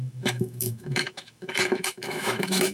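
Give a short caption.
LEGO pieces clicking and clattering: loose plastic bricks picked from a pile on a table and pressed together, many irregular sharp clicks with short quiet gaps between.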